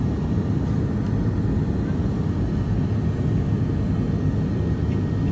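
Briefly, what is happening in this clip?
Cabin drone of a BAe Jetstream 32's Garrett TPE331 turboprop engines in flight: a loud, steady low hum with a faint, steady high whine above it.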